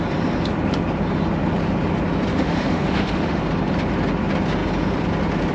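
Kenworth truck's diesel engine running steadily, heard from inside the cab: a low hum under an even hiss.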